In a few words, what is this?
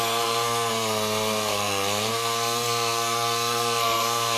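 chainsaw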